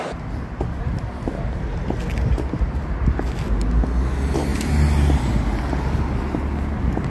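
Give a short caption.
Outdoor street ambience with passing traffic under a heavy low rumble.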